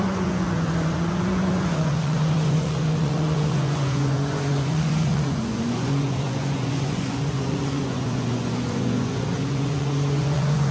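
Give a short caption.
Jet ski engine running under way.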